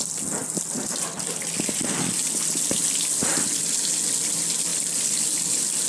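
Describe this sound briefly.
Water spraying onto a metal gas grill, hissing steadily and splashing and streaming off its lid and panels, with scattered sharper splashes.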